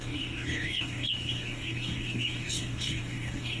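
Many ducklings and goslings peeping together, a dense chatter of short high peeps, over a steady low hum.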